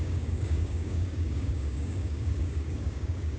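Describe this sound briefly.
Diesel train running through the station.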